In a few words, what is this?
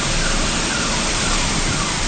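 rain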